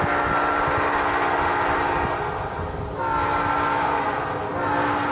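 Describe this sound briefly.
Nathan Airchime P5 five-chime locomotive horn of the newer cast, blown in a long run of loud chord blasts.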